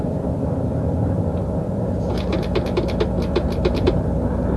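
Lorry cab interior: steady low rumble of the truck's engine and running gear while driving, with a quick run of about ten light clicks, several a second, around the middle.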